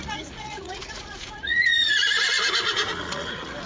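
A horse whinnies once, a long, high, wavering call that starts about one and a half seconds in and trails off shortly before the end, over people talking.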